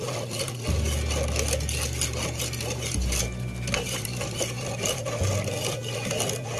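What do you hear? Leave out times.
Metal spoon stirring liquid strawberry gulaman mix in a cooking pot, scraping and clinking repeatedly against the pot's sides and bottom.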